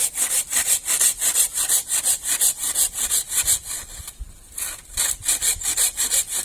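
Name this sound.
hand saw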